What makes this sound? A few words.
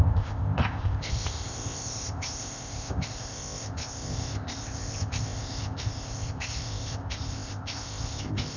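spray can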